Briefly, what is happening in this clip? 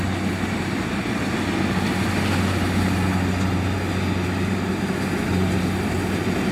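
Kubota DC70 rice combine harvester working through the crop: a steady, loud engine hum with mechanical noise from the machine.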